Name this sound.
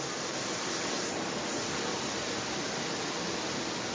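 firework fountain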